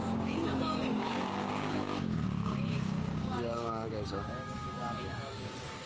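A small motorcycle engine passing close by, its pitch dropping as it goes past about two seconds in.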